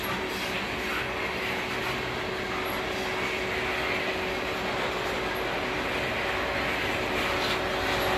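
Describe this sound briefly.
Loaded coal gondola cars of a freight unit train rolling past.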